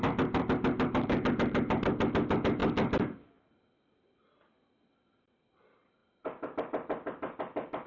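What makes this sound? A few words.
door knocking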